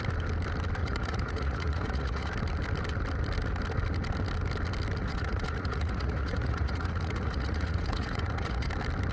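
Motorcycle cruising at steady highway speed on a wet road in rain: a constant rush of wind and tyre spray over a low engine hum.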